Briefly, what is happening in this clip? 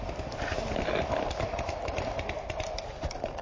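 Running footsteps and rustling through dry leaf litter.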